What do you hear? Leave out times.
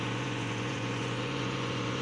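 New Holland TT55 tractor's diesel engine running steadily as the tractor works to pull itself out of deep paddy-field mud.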